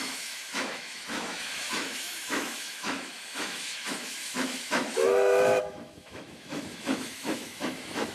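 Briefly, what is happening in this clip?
Steam locomotive Ja 1275, a New Zealand Railways Ja class 4-8-2, pulling away with its train.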